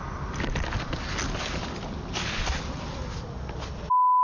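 Footsteps and rustling of someone walking up a rough path, with a couple of louder crunching steps. Near the end a short, steady, high-pitched censor bleep replaces all other sound for about a third of a second.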